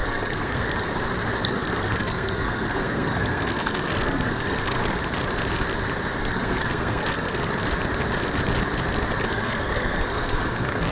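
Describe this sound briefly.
Chunks of marinated liver sizzling in hot oil in a kadai, a steady sizzle with scattered pops and crackles, as they fry on their first side and give off their water.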